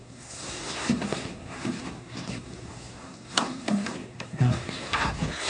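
Hand handling and rustling at the metal control panel of an old Belmont salon hair dryer, with a few sharp clicks as its knobs are worked, the loudest about three and a half seconds in. A faint low hum runs underneath.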